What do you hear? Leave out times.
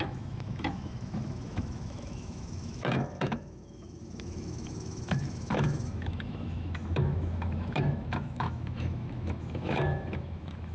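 Scattered metallic knocks, clinks and scrapes of a replacement electric starter being handled and worked into place on a Kawasaki FS691V mower engine.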